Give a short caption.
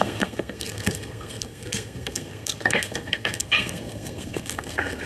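Scattered small clicks, scrapes and crackles of a grimy, water-damaged MacBook being taken apart by hand: internal cables pulled loose and a screwdriver working at the display-hinge screws.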